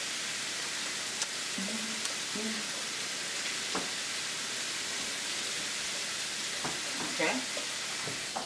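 Ground sausage and diced bell peppers sizzling steadily in a skillet, with a few light taps and scrapes of a plastic spatula stirring them.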